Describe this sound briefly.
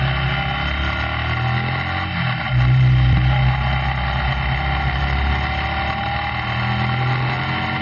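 Racing sidecar outfit's motorcycle engine running hard at speed, heard from on board with wind rush; its note jumps abruptly several times as the rider changes gear.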